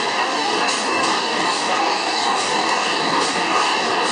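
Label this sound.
gas engine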